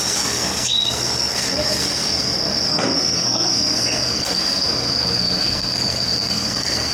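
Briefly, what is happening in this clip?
Domestic canary singing one long, high trill at a near-steady pitch that sinks slightly.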